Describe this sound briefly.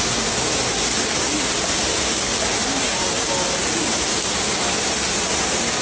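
Floodwater rushing across a car park floor, a loud, steady rush of water.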